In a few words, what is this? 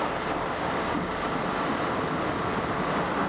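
pressure washer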